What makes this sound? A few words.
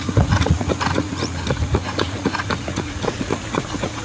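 horse hooves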